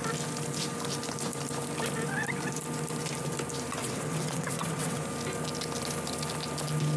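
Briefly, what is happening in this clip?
Backyard chickens pecking at a pile of food on the ground: many small quick taps, with soft clucking.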